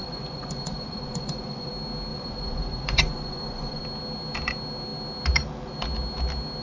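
Computer keyboard keystrokes, about a dozen short clicks in small irregular groups with pauses between, over a faint steady high-pitched tone.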